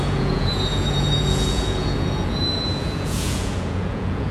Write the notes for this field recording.
Metro M2 Riponne Station outside, SCHOEPS MSTC 64 U, Sonosax préamp Edirol R09, by Jean-Philippe Zwahlen